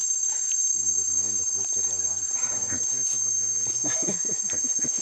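A steady high-pitched insect drone from the forest. Between about one and four seconds in, a low humming voice sounds beneath it.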